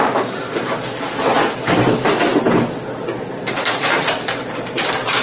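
Crinkling and rustling of a plastic stand-up pouch being handled, with a run of irregular light clicks.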